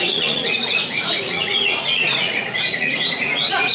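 Several caged greater green leafbirds (cucak ijo) singing at once: a dense, continuous tangle of quick high chirps and warbled phrases overlapping one another.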